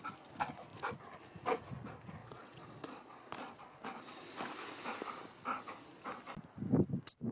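A gundog moving and breathing close by in rough grass. Near the end come two short, high blasts on a gundog whistle, a third of a second apart.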